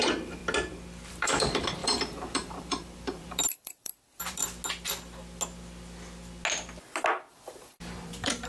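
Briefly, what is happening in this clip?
Metal clicks, knocks and scrapes of a steel ice-pick shaft being worked in a bench vise and fitted into a lathe chuck.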